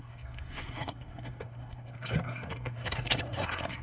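Small clicks and rattles of hands and pliers working among the wires and wire nuts of an HVAC unit's control panel, a few clicks near the start and a cluster about two to four seconds in, over a steady low hum.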